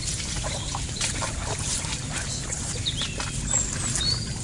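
Rice plants rustling and swishing with footsteps as people wade through a rice field, over a low steady rumble, with a few short high bird chirps in the second half.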